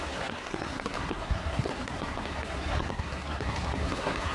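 Rain falling into a shallow pool of water: irregular, distinct drips and plinks of single drops hitting the surface over a steady patter, with a low steady rumble underneath.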